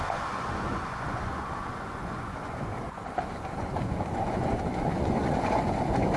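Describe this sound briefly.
Mountain bike rolling fast down a rocky dirt trail, heard from a helmet-mounted camera: rumbling tyres and wind on the microphone.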